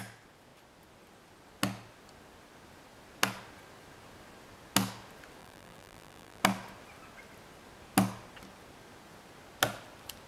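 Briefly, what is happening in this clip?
A hand tool chopping into a pine log being hollowed into a dugout canoe.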